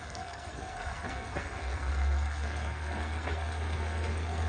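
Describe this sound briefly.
Distant diesel railcar approaching.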